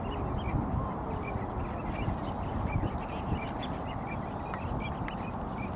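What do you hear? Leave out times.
A continuous chorus of wild waterbirds: ducks quacking among many short, high calls from a large flock.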